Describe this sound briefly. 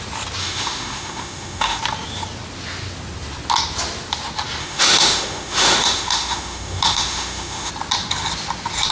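Irregular small plastic clicks and taps from handling a DJI drone remote controller while its thumbsticks are screwed in.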